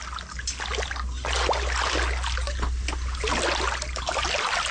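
Shallow water splashing and sloshing in irregular bursts as a mud crab is worked out of a mangrove pool with a metal crab hook, over a steady low rumble.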